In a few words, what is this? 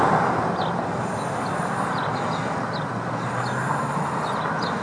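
outdoor ambience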